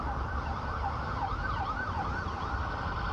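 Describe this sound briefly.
Emergency-vehicle siren over steady low traffic noise.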